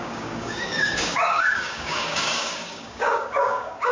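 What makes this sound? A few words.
dog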